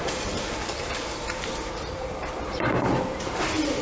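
A few light knocks on a kitchen work table as thin pastry dough is worked by hand: one sharp tap at the start and a quick double knock about three seconds in, over a faint steady hum.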